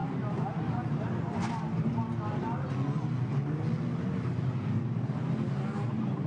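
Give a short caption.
A pack of banger racing cars running hard on a shale oval, engines revving and rising and falling in pitch, with tyres skidding and sliding.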